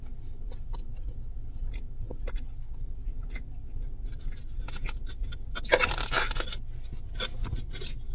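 Chewing a crispy fried chicken tender: a scatter of small crunches and mouth clicks, with one louder noisy burst lasting under a second about two thirds of the way through.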